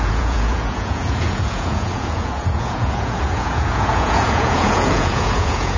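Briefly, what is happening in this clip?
City street traffic: cars going by in a steady wash of road noise over a low rumble.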